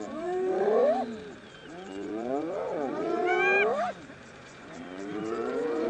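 A pack of spotted hyenas calling over one another in high squeals and whoops that glide up and down in pitch, some sweeping sharply upward, with short lulls between bouts.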